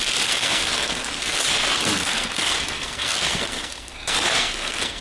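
Clear plastic wrapping crinkling and rustling as it is pulled off a leather home theater chair, a continuous run of crackling rustles.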